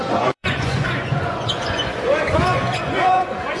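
A basketball being dribbled on a hardwood court over a steady arena crowd hum. The sound cuts out completely for a moment about half a second in.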